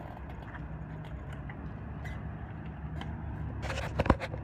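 Steady low rumble of an idling engine. Near the end comes a quick cluster of sharp knocks from the phone being handled.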